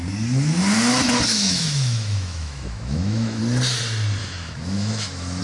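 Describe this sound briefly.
Toyota Celica GT-Four's turbocharged 3S-GTE four-cylinder engine revving hard and falling away again and again as the car spins and drifts on snow. There are bursts of hiss from the blow-off valve as the throttle lifts.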